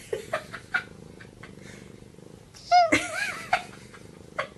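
Tabby cat purring steadily, with one short, loud meow about three seconds in.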